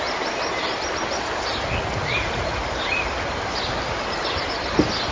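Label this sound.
birds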